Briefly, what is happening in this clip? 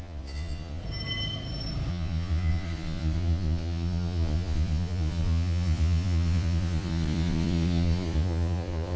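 Kirnitzschtalbahn tram rolling into the stop and past close by.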